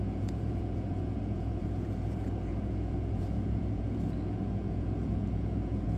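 Steady low background hum, with a few faint clicks of baseball cards being handled as a pack is flipped through.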